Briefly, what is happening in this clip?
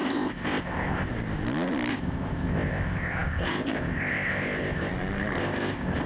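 Motocross bike engine at racing speed, revving up and dropping back over and over as the rider works the throttle and gears through the course.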